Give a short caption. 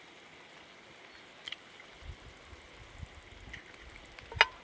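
Raw eggs being cracked by hand over a pan.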